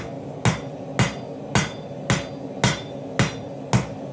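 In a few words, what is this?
hammer on anvil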